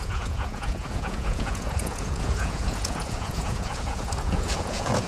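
Sled dog team running close by on packed snow, the dogs panting, growing louder as the team nears, with a few sharp clicks just before the end.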